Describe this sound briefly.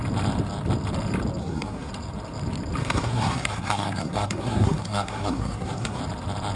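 Bicycle rolling over city pavement, heard through a handlebar-mounted camera: a steady rumble of road and wind noise with frequent small rattles and knocks as the bike goes over bumps.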